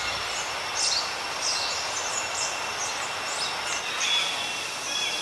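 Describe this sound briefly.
Outdoor ambience: many short, high chirps over a steady high-pitched drone.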